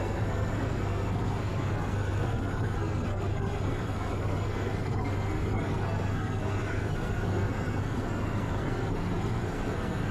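Steady low hum and rumble inside an MTR Tsuen Wan line M-Train car, a Metro-Cammell-built electric multiple unit, with no changes in level.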